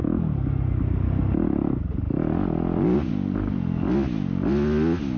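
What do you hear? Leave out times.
Dirt bike engine being ridden hard along a rough trail.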